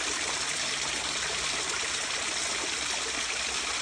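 Water trickling steadily from an overhanging bank into a small stream pool, a constant gentle splashing and dribbling.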